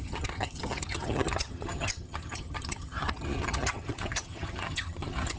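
Close-miked eating sounds: many irregular wet mouth clicks and lip smacks as a man sucks on and chews soft adobo-braised yellowfin tuna roe, over a steady low hum.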